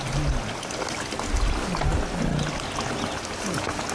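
A pig grunting faintly, a few short low grunts, with a couple of light clicks.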